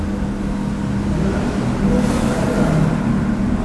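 Inside a 1990 Haushahn elevator car: a steady low machine hum and rumble that grows louder for a second or two in the middle, with a brief hiss at its peak.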